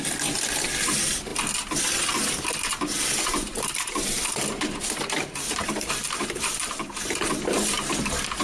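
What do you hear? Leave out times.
Rapid clicking and rattling of restraint-chair straps and buckles being pulled tight and fastened by several hands.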